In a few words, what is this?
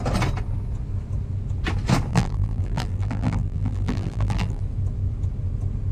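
scrap metal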